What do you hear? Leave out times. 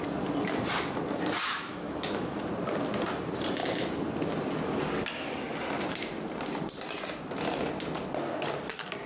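A home-built chain-reaction machine running: an irregular stream of clicks, taps and knocks from its small parts rolling and striking, over a steady noisy background.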